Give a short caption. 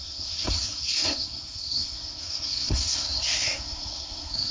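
Insects chirping steadily in a high, pulsing drone.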